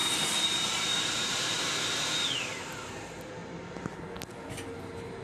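Electric hand dryer running: a high steady motor whine over a rush of air, which winds down and stops about two and a half seconds in.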